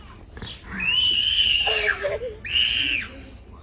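A small girl screaming, two long high-pitched shrieks: the first starts about a second in and lasts over a second, the second is shorter and comes near the end.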